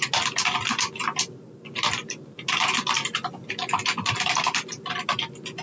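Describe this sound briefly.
Typing on a computer keyboard.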